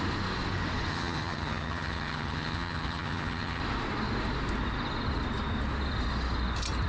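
Steady outdoor background of distant road traffic. Near the end comes a single sharp scratch, a match being struck to light a hexamine stove.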